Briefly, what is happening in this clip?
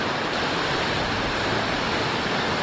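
Steady, unbroken rush of falling water, as from a waterfall.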